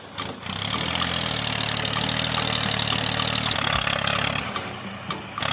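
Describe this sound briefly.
Miniature model tractor running with a steady motor whine.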